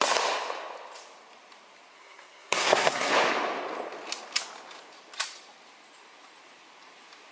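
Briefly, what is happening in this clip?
Blank gunfire from WWII-era rifles and small arms.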